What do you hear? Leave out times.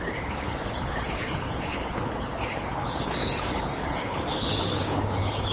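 Woodland ambience: several birds chirping and calling in short, scattered notes over a steady background hiss.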